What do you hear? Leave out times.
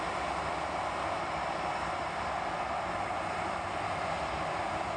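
Twin turboprop engines and propellers of an ATR 72-600 airliner making a steady drone on final approach to landing.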